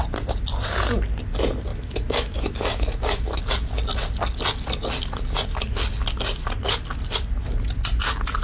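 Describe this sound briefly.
Close-miked chewing and biting of beef steak and a cooked onion slice dipped in steak sauce, with many small wet clicks and crunches, over a steady low rumble.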